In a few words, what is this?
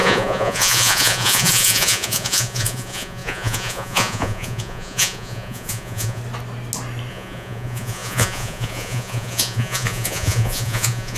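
plastic wrapper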